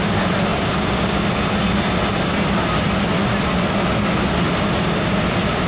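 Steady rush of airflow and jet engine noise inside a private jet's cockpit during descent, with a constant low hum underneath.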